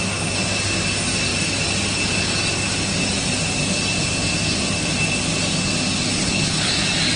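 Jet aircraft turbine noise: a steady, loud rush with a high whine held on top.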